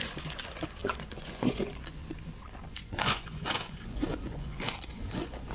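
Close-miked chewing with mouth sounds, then loud crunches as a crisp kerupuk cracker is bitten and chewed: three sharp crunches in the second half, the first the loudest.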